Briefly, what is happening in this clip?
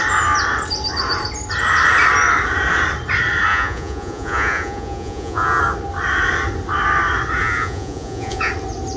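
Crows cawing again and again in the dawn woods, many harsh calls following one another. Behind them a faint steady hum slowly falls in pitch.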